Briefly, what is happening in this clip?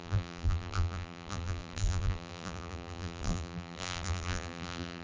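Computer keyboard typing.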